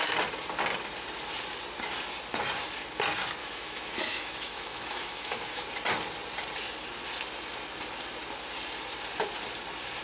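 Asparagus sizzling in a garlic sauce in a steel skillet, a steady frying hiss. A spatula stirring it clacks and scrapes against the pan several times, loudest near the start and about five and a half seconds in.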